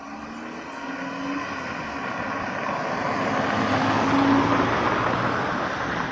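Car passing close by: engine and tyre noise growing as it approaches, loudest about four and a half seconds in, then fading as it drives away.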